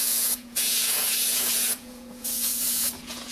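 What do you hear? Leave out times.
Airbrush spraying paint, its hiss starting and stopping sharply as the trigger is pressed and released.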